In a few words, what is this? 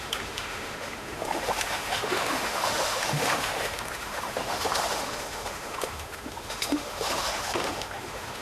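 pouring water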